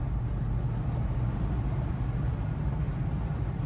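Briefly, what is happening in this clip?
Car cruising at highway speed, heard from inside the cabin: a steady low engine drone over tyre and road noise.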